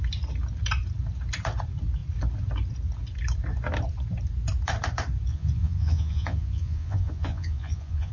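Close-up chewing of smoked sausage and steamed vegetables, with wet mouth clicks. A white plastic fork clicks now and then against a black plastic meal-prep container, most often about four and a half seconds in. A low steady hum runs underneath.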